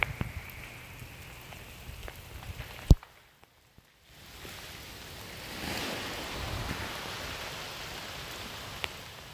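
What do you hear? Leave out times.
Freezing rain falling steadily on ice-coated trees and ground: an even hiss with many scattered sharp clicks.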